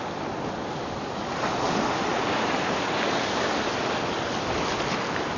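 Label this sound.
ocean waves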